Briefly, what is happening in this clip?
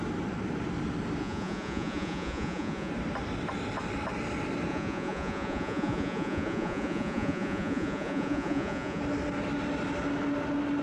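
Four engines of a Boeing 747-400 freighter running at taxi power.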